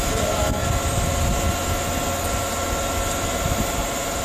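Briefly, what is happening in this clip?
Nankai 8000 series electric train approaching and running in alongside the platform.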